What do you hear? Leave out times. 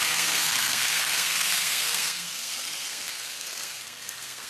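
TOMIX N-gauge E259 series Narita Express model train running on its track, a steady hissing rattle of wheels and motor.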